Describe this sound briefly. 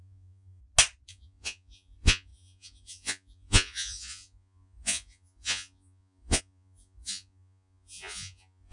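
Thin metal month plates of a desk calendar clicking against each other and tapping on a wooden tabletop as they are handled and stacked by hand. The clicks are sharp and irregular, with brief scraping of plate on plate in between.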